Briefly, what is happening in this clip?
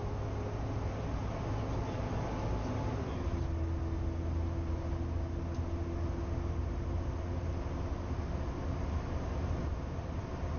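Fire engine running at road speed, heard from inside the cab: a steady low engine rumble and road noise.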